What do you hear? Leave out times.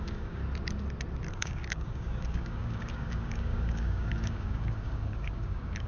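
A cat crunching dry kibble: irregular sharp crunches and clicks over a steady low rumble.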